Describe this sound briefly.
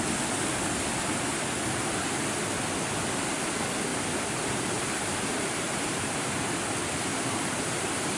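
Small waterfall of rain runoff pouring out of a cave mouth and cascading down over rocks: a steady, even rush of water.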